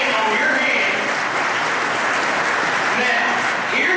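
Audience applauding steadily in a large room, with voices talking over the clapping.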